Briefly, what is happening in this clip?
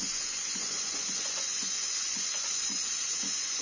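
Espresso machine's steam wand hissing out steam, a sign the boiler is heating again; the hiss holds steady.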